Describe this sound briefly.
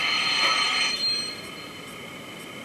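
Sound-decoder steam effects from a model GWR 37xx 'City' class 4-4-0 locomotive, played through its small loudspeaker.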